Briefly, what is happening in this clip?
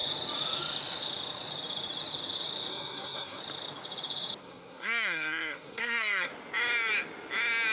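Rural outdoor ambience.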